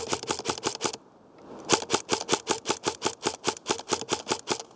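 Custom M4 airsoft electric gun (AEG) firing two strings of rapid shots, about six or seven a second. The first ends about a second in, and the second follows after a short pause and stops near the end.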